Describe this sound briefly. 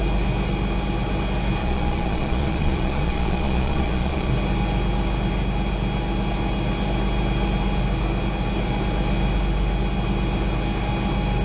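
Race-modified Nissan March's engine idling steadily, heard from inside the stripped cabin.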